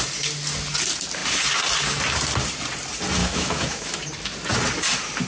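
Irregular rustling, scuffing and short knocks of people moving about and handling things in a small room.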